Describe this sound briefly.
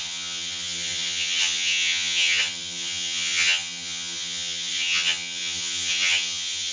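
Chowmein noodles sizzling as they are stir-fried in a large iron wok, with a steady hiss.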